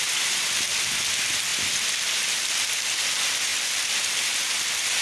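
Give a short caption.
Heavy rain falling steadily on wet paved ground, a dense, even hiss with no let-up.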